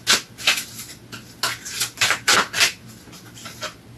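A deck of oracle cards being shuffled by hand: a quick run of short card-on-card strokes, about three or four a second, stopping about three seconds in.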